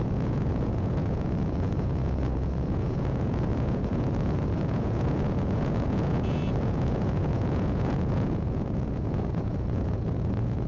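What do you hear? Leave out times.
Honda NX650 Dominator's single-cylinder thumper engine running under way, with wind rushing over the microphone.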